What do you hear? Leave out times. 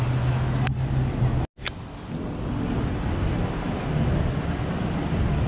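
Street traffic with wind on the microphone: passing cars and a low engine hum.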